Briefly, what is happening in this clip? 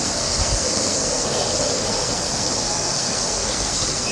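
Steady high-pitched insect chorus over rural outdoor background noise.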